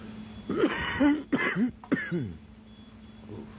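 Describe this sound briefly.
A man coughing and clearing his throat.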